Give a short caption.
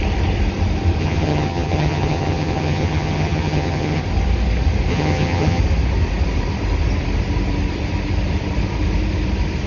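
Train running through the station: a steady rumble with several steady whining tones.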